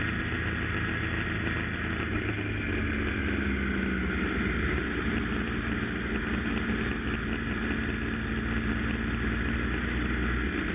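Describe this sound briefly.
Yamaha MT-09's inline three-cylinder engine through an SC-Project full exhaust, heard from on the bike while riding.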